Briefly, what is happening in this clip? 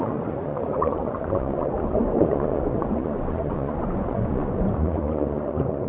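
Underwater ambient sound on a coral reef: a steady, muffled wash of moving water that swells and eases slowly, with a faint crackle above it.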